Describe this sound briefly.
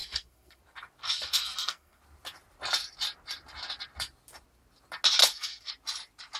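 Metal nuts and washers clinking and scraping against threaded studs and the aluminium flange and hub plate as they are picked up and run on finger tight by hand.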